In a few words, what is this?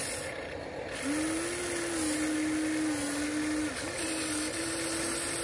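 RC excavator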